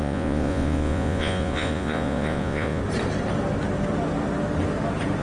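Hidromek 102 S backhoe loader's diesel engine running steadily as the machine drives off. About one and a half seconds in comes a quick run of about seven sharp metallic clinks, with a couple of fainter ones later.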